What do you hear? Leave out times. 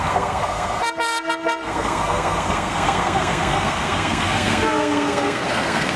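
Twin WDG-3A diesel locomotives, each with a 16-cylinder ALCO 251 engine, drone as they approach at speed.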